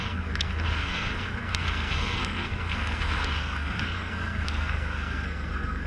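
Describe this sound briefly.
ATV engine running while riding a rough trail.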